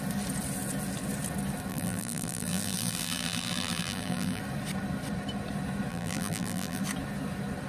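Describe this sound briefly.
Food sizzling in a stainless steel frying pan over a steady low hum.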